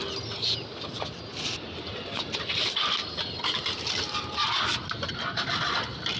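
Irregular clicks, taps and rattles of grain feed being scattered from a bowl into wire pigeon cages, with the pigeons moving about inside.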